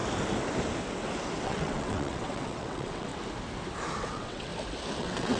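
Sea waves washing and surging, with wind buffeting the microphone; the surf swells louder near the end.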